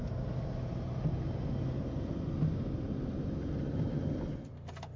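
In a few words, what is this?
car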